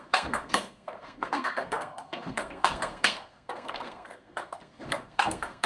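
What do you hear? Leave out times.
Table tennis ball hit back and forth with rubber-faced paddles and bouncing on the table in a fast forehand topspin rally.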